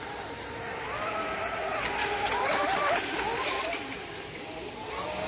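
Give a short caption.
Radio-controlled model speedboats running fast on the water, their motors whining in pitches that rise and fall as they pass.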